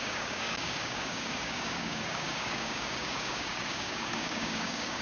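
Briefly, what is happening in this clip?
Strong wind blowing, a steady rushing noise with no breaks.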